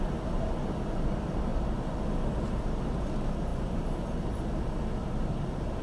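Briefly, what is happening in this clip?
Low steady rumble of a car idling in stationary traffic, heard from inside the car.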